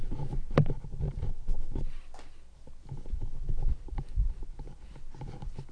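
Handling noise from a gaming headset with a ModMic 4.0 boom mic being gripped and shifted on the head, heard through the headset's own mic. It comes as irregular low thumps and rumbles with rubbing, and two sharp clicks in the first second.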